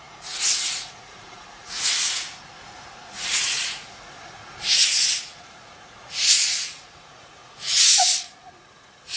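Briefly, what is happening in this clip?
LMS Stanier Mogul 2-6-0 steam locomotive moving off slowly with its cylinder drain cocks open.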